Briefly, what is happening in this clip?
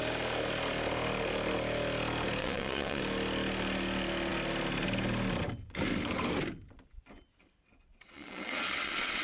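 DeWalt reciprocating saw cutting into a boat hull.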